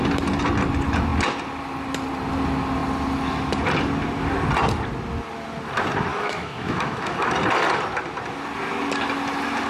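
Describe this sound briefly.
Caterpillar 320 hydraulic excavator running under load, its diesel engine and hydraulics giving a steady drone with a whine, while the bucket scrapes and clanks through soil and debris in repeated sharp knocks.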